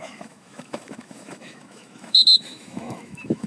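A coach's whistle blown in two short, shrill blasts about two and a half seconds in, over faint shuffling and thuds of players' feet on grass.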